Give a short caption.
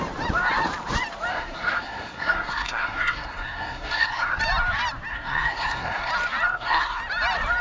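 A large flock of snow geese calling: a dense, unbroken chorus of many overlapping calls.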